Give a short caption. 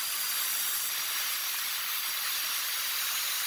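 Handheld electric marble cutter with a vitrified-tile blade cutting through a black granite strip: a loud, steady, high grinding whine of the blade in the stone. The tile blade is used for a clean cut edge that does not chip.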